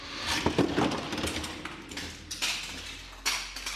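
Die-cast toy cars rolling down a four-lane plastic race track: a continuous rattling roll with sharp clacks, then several knocks as they run off the table and land on the floor.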